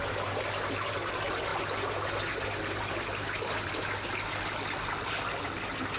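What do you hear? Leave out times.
Water steadily trickling and splashing in an aquaponic grow bed filled with clay pebbles.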